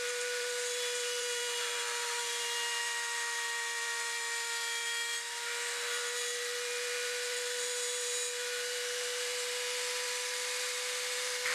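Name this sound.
router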